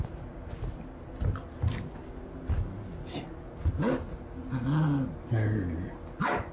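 Puppy barking: a sharp bark about three and a half seconds in and a louder one near the end, with a low drawn-out vocal sound between them.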